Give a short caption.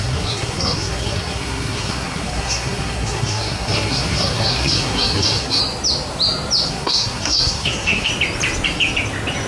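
Small birds chirping in quick runs of high notes throughout.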